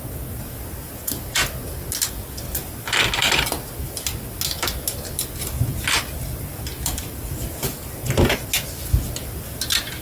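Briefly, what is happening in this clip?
Plastic LEGO pieces being handled and clicked together: irregular small clicks and short rattles.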